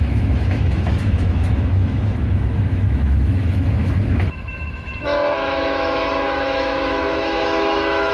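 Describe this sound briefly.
A double-stack container freight train rolling past with a heavy low rumble and wheel clatter.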